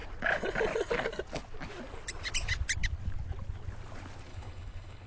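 Yorkshire terrier puppy making short, high-pitched growls over and over as it tugs at a tennis ball, for about the first second and a half. Then a few sharp clicks and a low rumble.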